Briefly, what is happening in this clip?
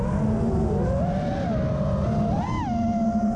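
Brushless motors and props of a 6S FPV freestyle quadcopter (Amax 2308 1800 KV motors, Gemfan 51466 props) whining in flight, the pitch rising and falling with the throttle.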